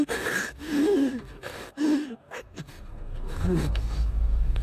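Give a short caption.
A person gasping in a string of short breaths that rise and fall in pitch, with sharp clicks between them, after the sound has faded to silence.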